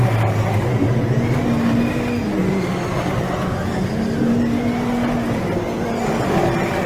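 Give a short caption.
1/24 scale slot cars racing around the track, their small electric motors whining up and down in pitch as they speed along the straights and slow for the corners.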